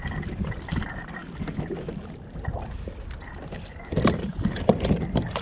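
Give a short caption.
Wind and water noise around a fishing kayak at sea.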